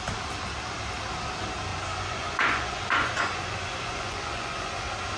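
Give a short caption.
Ceramic rice bowls and chopsticks clinking against dishes and the glass tabletop during a meal: about six sharp clinks in three clusters.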